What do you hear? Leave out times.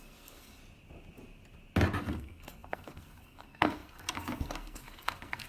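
Workbench handling clatter: irregular clicks, knocks and rattles of small hard objects, tools and clipped wire offcuts moved about and rattled in a plastic cup.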